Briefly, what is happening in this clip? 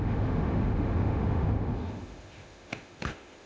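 Kia Morning hatchback driving past on a road.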